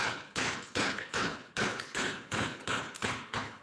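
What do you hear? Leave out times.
Carving mallet striking the handle of a wood chisel, driving it into limewood.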